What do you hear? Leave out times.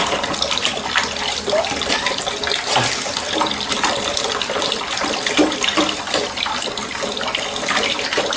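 Water from a tap running steadily into a bowl in a bathtub.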